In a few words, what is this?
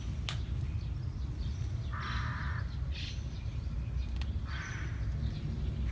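crow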